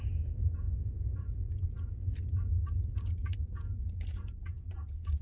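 Cabin noise of a Skoda car driving on a rural road: a steady low engine and road rumble. Over it comes a quick run of short, pitched blips about three a second.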